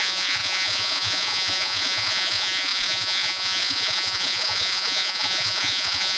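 Immersion blender with a whisk attachment running steadily, its wire whisk beating egg whites in a mixing bowl toward soft peaks.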